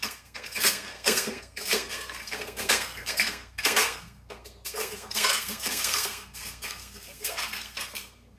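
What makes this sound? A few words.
ice cubes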